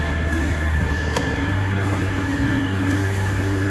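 Steady hum of an electric blower fan, with a thin steady high whine over a low drone.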